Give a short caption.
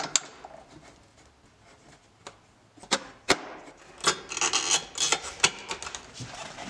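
A hooked metal tool clicking, knocking and scraping against the exhaust system as the rubber exhaust hangers are pried off their mounts.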